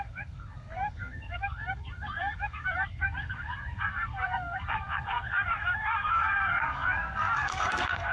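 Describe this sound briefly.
A pack of coyotes howling and yipping together in a dense, wavering chorus of many overlapping voices.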